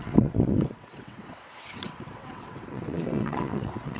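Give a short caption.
Voices calling out in the open, with low rumbling bursts of noise on the microphone.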